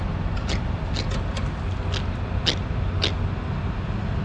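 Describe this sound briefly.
Freshly landed trevally making short croaking clicks, scattered in small groups, over a steady low rumble.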